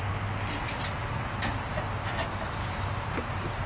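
A few light metal clicks and taps as an electric heat strip kit is fitted into an air handler cabinet, over a steady low outdoor hum.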